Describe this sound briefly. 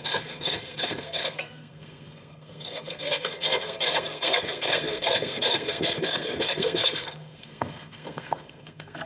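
Coping saw cutting through a small block of walrus ivory held in a bench vise.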